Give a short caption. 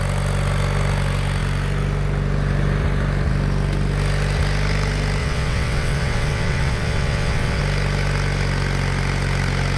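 Simplicity garden tractor's engine running steadily.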